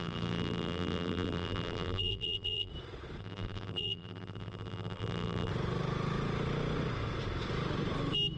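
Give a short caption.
KTM RC 200's single-cylinder engine running under way, with road and wind noise.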